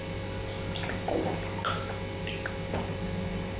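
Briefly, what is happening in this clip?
Soft, scattered eating sounds as fingers mix rice and fish curry on a plate: a few small, faint clicks and squishes over a steady low hum.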